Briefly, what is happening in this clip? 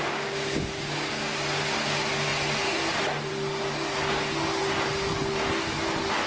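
Numatic Henry Wash wet vacuum cleaner running steadily, its motor hum over a loud rush of air as the floor tool is worked over a wet floor.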